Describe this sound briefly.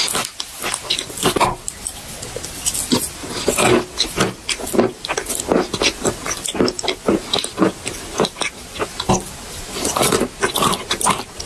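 A pink block of chalk being bitten and chewed right at the microphone: a fast, irregular run of dry and wet crunches, with pasty mouth sounds as the chalk is ground into a white paste.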